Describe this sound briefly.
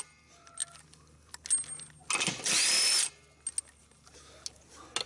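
Cordless drill with a socket spinning lug nuts off a golf cart wheel.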